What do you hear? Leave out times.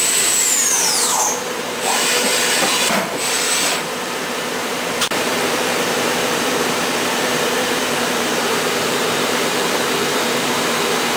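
Milling machine cutting pockets into a blue foam insert: a steady high spindle whine over a rasping cut that swells in repeated passes.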